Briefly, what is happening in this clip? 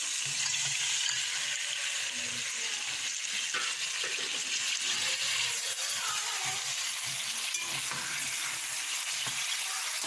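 Raw chicken pieces sizzling in hot oil with golden-browned onions in a metal pot, the first frying (bhunai) of the chicken for pulao.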